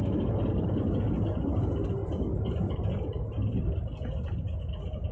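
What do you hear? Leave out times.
Airliner landing rollout heard from inside the cabin: loud engine and runway rumble that dies away as the plane slows.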